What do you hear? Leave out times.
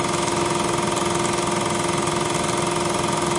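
Steady machine drone with a few constant tones and hiss, unchanging through the picture's cuts. It is not sound from the trains, since regular 8mm film carries no sound track.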